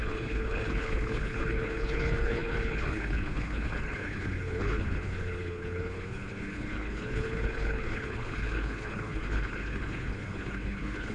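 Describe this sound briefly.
Yamaha snowmobile engine running under way on the trail, its pitch rising and falling again and again as the throttle is eased off and opened up.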